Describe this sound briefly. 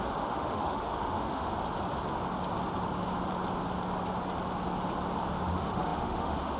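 Steady rush of heavy rain and running floodwater on a city street.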